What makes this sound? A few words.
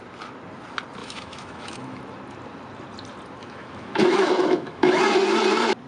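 blender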